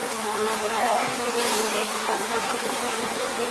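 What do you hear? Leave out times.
Honeybees buzzing in a steady hum around an open hive as its frames are lifted out and inspected.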